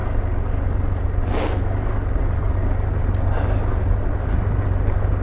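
KTM 390 Adventure's single-cylinder engine running steadily as the bike is ridden across wet, muddy grass, with a brief hiss about one and a half seconds in.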